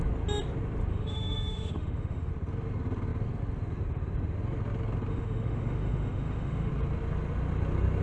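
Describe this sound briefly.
Yezdi Scrambler's single-cylinder engine running steadily while riding, with road and wind noise on the camera microphone.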